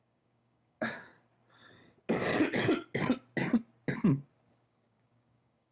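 A person coughing: a single cough a little past half a second in, then a fit of four or five coughs close together.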